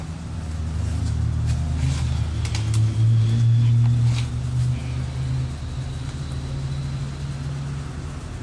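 Low, steady rumble of a motor vehicle's engine, swelling about three to four seconds in and then easing off, with a few light clicks.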